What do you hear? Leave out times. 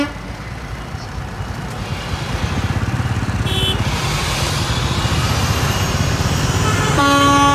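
Heavy road traffic: trucks, cars and motorbikes passing with a steady engine and tyre rumble.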